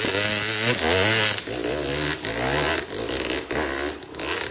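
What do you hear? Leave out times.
Yamaha YZ250X two-stroke dirt bike revving hard and unevenly on a loose, steep climb, the revs rising and falling as the rear wheel spins and throws dirt and leaves for traction.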